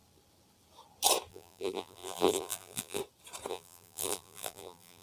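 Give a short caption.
A crisp kerupuk (Indonesian cracker) bitten and chewed close to the microphone.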